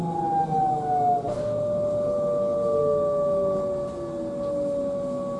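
DB Class 425 electric multiple unit's traction converters whining, heard from inside the passenger compartment: several tones slowly falling in pitch as the train slows into the station, with a steadier tone taking over about one and a half seconds in. The sound fades out near the end.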